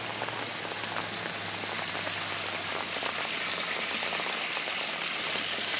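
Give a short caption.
Stormwater runoff pouring through a cast-iron storm sewer grate: a steady rushing splash of water from a flash flood overloading the drain.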